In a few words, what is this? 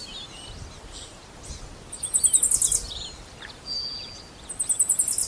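knife scraping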